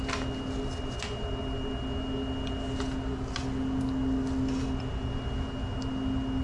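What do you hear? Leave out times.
Steady machinery hum with a constant low drone, as from equipment running nearby.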